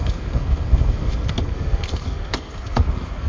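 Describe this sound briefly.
Wind buffeting the microphone with a steady low rumble, over irregular light clicks, taps and rustles from handling a crab net and crabs over a plastic cooler.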